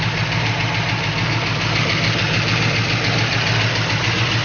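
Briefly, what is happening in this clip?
A 1963 Chevrolet C-10's 350 V8, fitted with headers and dual exhaust, idling steadily, with a slight lifter noise from the driver's side.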